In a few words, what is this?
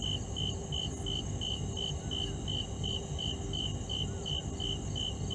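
insects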